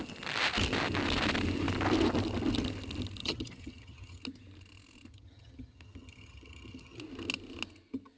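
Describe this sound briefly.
Wind rushing over the bike-mounted camera's microphone together with mountain bike tyres on packed dirt and the bike rattling over jumps.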